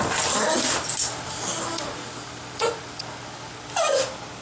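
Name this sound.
dog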